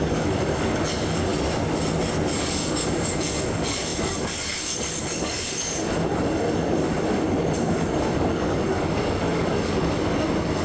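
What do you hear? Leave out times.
Loaded iron-ore gondola wagons of a freight train rolling past at steady speed, with the loud continuous rumble and clatter of steel wheels on the rails.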